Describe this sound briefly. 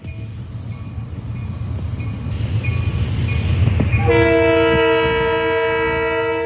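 Diesel locomotive air horn sounding the grade-crossing signal as a freight train approaches.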